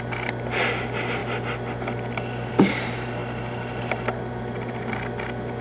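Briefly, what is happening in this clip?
A steady low mechanical hum, with a few faint clicks and taps here and there.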